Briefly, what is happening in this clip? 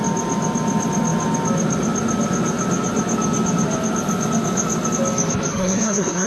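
Steady roar of a butane burner flame under the glass lower globe of a siphon coffee maker as the water heats, with a fast high-pitched pulsing over it. Slow piano notes are held faintly in the background.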